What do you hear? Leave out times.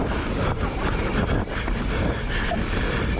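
Mountain bike riding down a dirt forest singletrack: wind buffeting the microphone over the rumble of knobby tyres on dirt, with frequent knocks and rattles as the bike jolts over roots and bumps.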